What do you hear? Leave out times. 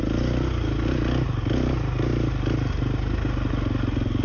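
Dirt bike engine running under load on rocky single track, the revs rising and falling, with occasional clatter.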